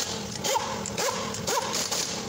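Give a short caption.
Pneumatic impact wrench on a car's wheel lug nuts, fired in about nine short rattling blips, several with a brief rising whine as the air motor spins up.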